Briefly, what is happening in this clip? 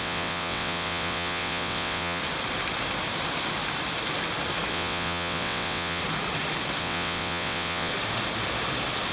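Steady, unbroken rush of a small stream cascading over rocks.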